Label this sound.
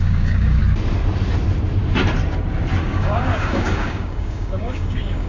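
scaffolding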